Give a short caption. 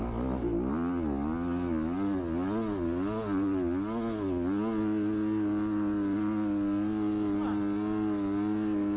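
Four-stroke Honda CRF250RX dirt bike engine on a steep hill climb.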